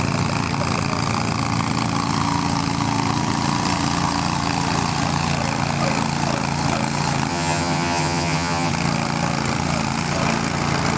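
Garden tractor engine running steadily under load while pulling a weighted sled, with no big changes in revs.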